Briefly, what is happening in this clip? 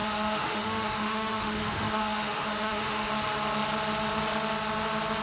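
Multirotor drone's electric motors and propellers whining steadily, heard from the drone's own camera, over a haze of rushing air.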